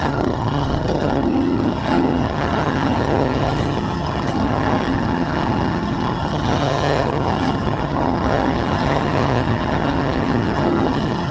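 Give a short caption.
Motocross dirt bike engine at race pace, heard from on the bike, rising and falling in pitch over and over as the rider throttles on and off through the track's jumps and turns.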